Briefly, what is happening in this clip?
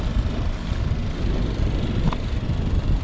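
Small outboard motor running as an inflatable dinghy moves across the water, with heavy wind buffeting the microphone as a steady rumble.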